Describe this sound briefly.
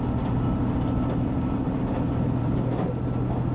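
Steady diesel engine drone and running noise heard inside a JR Shikoku 2000 series tilting diesel railcar under way. The engine note shifts a few times.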